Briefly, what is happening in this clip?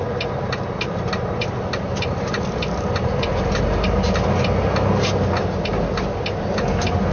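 Semi truck running at highway speed, heard from inside the cab: steady engine and road noise with frequent sharp clicks and rattles.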